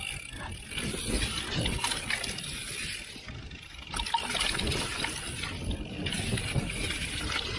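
Mountain bike running fast over a dry, leaf-covered dirt trail: tyres crunching through the leaves and the bike rattling over bumps, with wind rumbling on the action camera's microphone. A sharp knock comes about four seconds in.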